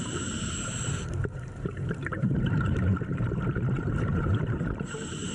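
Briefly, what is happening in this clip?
Scuba regulator breathing underwater, heard at the diver's own mouth.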